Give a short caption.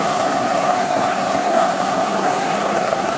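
Long belt sander running with a steady hum, a wooden axe handle pressed against the abrasive belt and rasping as it is sanded.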